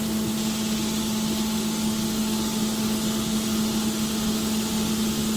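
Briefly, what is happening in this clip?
Belt grinder running steadily, with a steady motor hum under the hiss of the abrasive belt grinding a steel hatchet head held against it in tongs.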